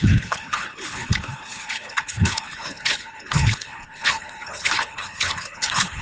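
Footsteps on a paved path with handling knocks from a hand-held phone camera: a dull knock about once a second, under many short sharp clicks.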